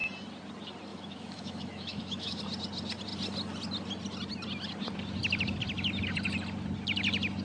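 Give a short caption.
A large mixed flock of migrating shorebirds peeping and calling.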